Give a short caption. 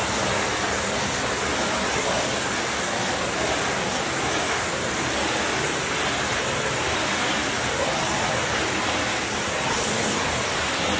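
Hard-surface extraction wand spraying water onto ceramic tile and vacuuming it back up: a loud, steady rushing roar of suction airflow.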